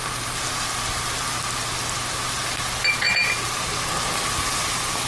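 Diced vegetables sizzling gently in melted butter in a skillet as flour is added and stirred in for a roux. A quick run of metallic clinks comes about three seconds in.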